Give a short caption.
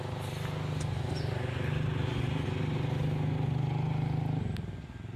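A motor vehicle's engine passing by.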